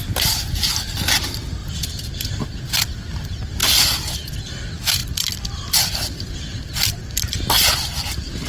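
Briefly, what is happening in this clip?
Steel trowel scraping and scooping cement mortar in a metal pan and working it onto concrete blocks: a string of short, irregular scrapes and clinks.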